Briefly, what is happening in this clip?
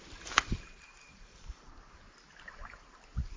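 Spinning reel being cranked on a light rod, bringing in a small hooked fish.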